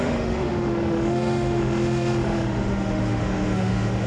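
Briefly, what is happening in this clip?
B-Modified dirt track race car's V8 engine running at racing speed, heard from inside the cockpit, its pitch rising and falling repeatedly as it comes off and back onto the throttle.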